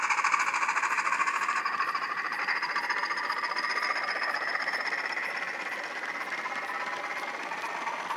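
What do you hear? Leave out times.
DCC sound-decoder recording of a Class 20 diesel's English Electric engine, played through the model locomotive's own small speaker, running under power as it hauls a train.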